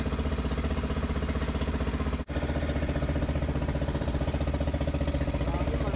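Outrigger boat's (bangka) motor running steadily at cruising speed, a fast even chugging, with an instant's break about two and a half seconds in.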